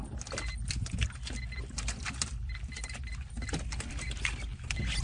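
Wind rumbling on the microphone and water slapping against the hull of a small open boat at sea, with a steady run of irregular splashes and knocks.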